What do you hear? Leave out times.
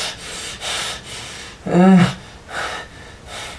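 A man breathing heavily: noisy breaths in and out.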